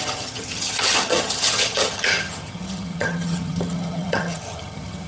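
Scattered light taps and clicks of gloved hands handling a resin-wetted fiberglass patch, a foam block and resin pots on a work table, about eight in all, the sharpest a little over two seconds in, over a faint steady hum.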